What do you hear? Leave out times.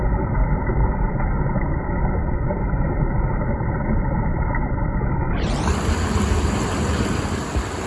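Steady low rumbling background noise with no bird calls.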